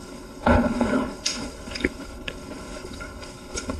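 Eating utensils clinking against a bowl: one sharp, loud clink less than a second in, a lighter one about a second later, and a few faint taps.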